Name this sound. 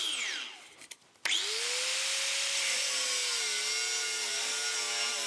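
circular saw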